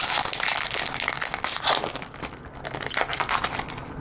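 Foil wrapper of a Pokémon card booster pack crinkling as it is torn open by hand. The crinkling is dense and loudest for the first two seconds, with a few more crackles about three seconds in.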